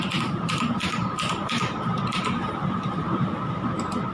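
Computer keyboard being typed on: a run of separate keystrokes over the first two and a half seconds, then a quick pair of clicks near the end.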